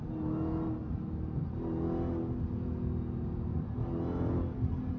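Dodge Hellcat's supercharged V8 heard from inside the cabin, running under load with its pitch rising in three surges as the car accelerates.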